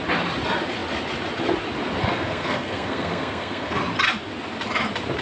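Steady rushing, rumbling noise with a few short crackles scattered through it, the clearest about four seconds in.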